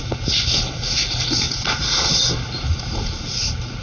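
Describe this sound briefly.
A sheet of printed paper being folded and creased by hand: soft rustling with scattered sharp crinkles and taps.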